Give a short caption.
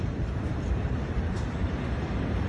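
Deep, steady rumble in the aftermath of a huge explosion.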